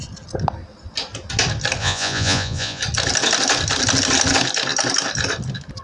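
Domestic straight-stitch sewing machine stitching two layers, PVC leather and its lining, together in a fast, even run of needle strokes. The run starts about half a second in and stops just before the end, after a single click and some handling of the fabric.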